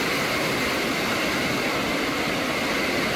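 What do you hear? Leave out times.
Storm wind gusting through trees with heavy rain falling on the foliage.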